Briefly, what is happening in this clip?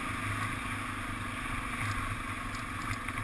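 Motorcycle engine running steadily while riding along a gravel road, with constant road noise from the tyres.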